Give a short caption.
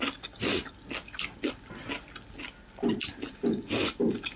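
A person chewing a mouthful of shredded papaya salad, close to the microphone.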